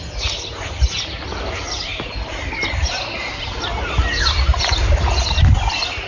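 Nightingales singing: many short, quick chirps and trills overlapping throughout, over a low rumble. A dull thump about five and a half seconds in is the loudest sound.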